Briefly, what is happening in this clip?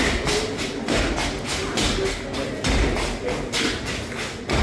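Dancers' stamping and stepping footwork on the floor.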